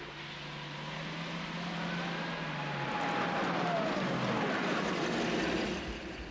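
Jaguar XJ-C Broadspeed coupé's engine running low and steady as the car drives down the pit lane, stepping down in pitch twice as it slows, with engine and tyre noise swelling loudest towards the middle and then easing off. At the start, the louder engine of a passing race car fades away.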